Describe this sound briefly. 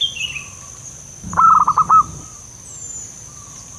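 Wild zebra dove (perkutut) cooing.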